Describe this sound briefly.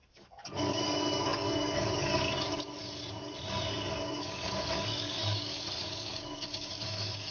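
Scattered clicks and knocks of a chuck key tightening a lathe chuck on a bird cherry blank.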